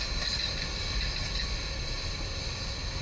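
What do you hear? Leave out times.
Tipper truck's diesel engine rumbling low as it drives off across rough site ground.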